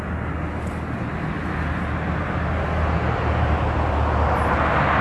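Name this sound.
engine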